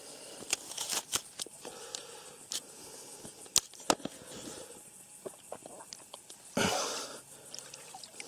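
Water splashing and dripping around a person wading waist-deep, as a shot duck is grabbed and pulled out of the water. Scattered small splashes lead up to a louder splash about six and a half seconds in.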